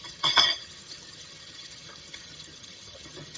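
Pork sizzling steadily on a tabletop electric grill plate. There is a short, loud, noisy burst a little under half a second in, and a smaller one near the end.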